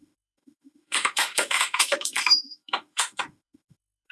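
Typing on a computer keyboard: a quick run of keystrokes starting about a second in, then a few slower single key presses.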